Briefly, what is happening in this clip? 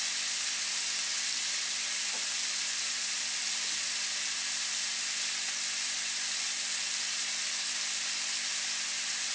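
Chicken pieces frying and browning in a hot pan: a steady sizzle, with a low steady hum underneath.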